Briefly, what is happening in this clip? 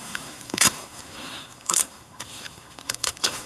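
Firewood being split and worked into kindling: low scraping of wood.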